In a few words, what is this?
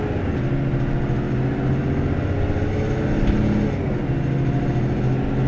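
bus engine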